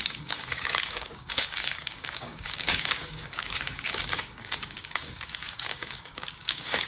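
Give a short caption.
Thin clear plastic wrapper crinkled, squeezed and twisted between the fingers.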